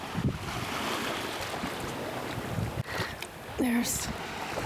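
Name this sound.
ocean waves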